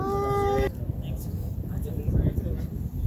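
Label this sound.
baseball glove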